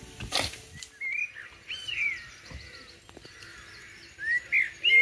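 Small birds singing in short repeated chirps that grow busier near the end, with one sharp click about half a second in.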